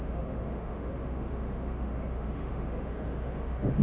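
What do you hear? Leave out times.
Steady low road and engine noise heard inside a moving car's cabin, with two short thumps.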